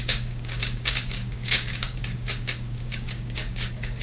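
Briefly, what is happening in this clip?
Plastic 4x4 speed cube being turned by hand: rapid, irregular clicking and clacking of its layers.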